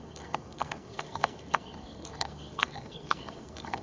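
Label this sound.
dog chewing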